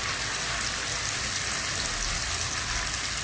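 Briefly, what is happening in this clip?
Popiah-wrapped seaweed pieces deep-frying in hot oil in a wok: a steady sizzle with many fine crackles.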